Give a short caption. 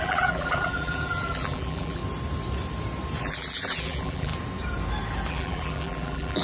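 Male green junglefowl decoy rooster calling in two bouts.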